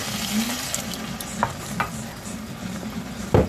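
Slotted spatula stirring and scraping a ground-meat tomato sauce in a non-stick frying pan on the heat, with scattered scrapes and a single sharp knock near the end as more sauce goes in.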